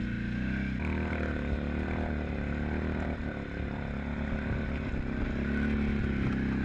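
Polaris RZR side-by-side's engine running steadily under load as it wades through deep water, its note changing about a second in, with water splashing and washing along the sides of the machine.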